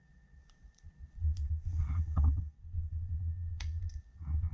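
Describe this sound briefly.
Hands working at a two-stroke jet ski piston on its connecting rod.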